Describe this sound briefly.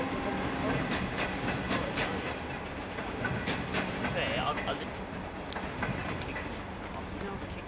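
Melbourne suburban electric train passing and pulling away, its wheels giving a rapid clickety-clack over the rail joints.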